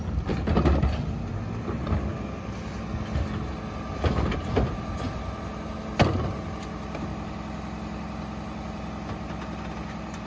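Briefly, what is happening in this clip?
Mack LEU garbage truck's diesel engine running steadily at the curb.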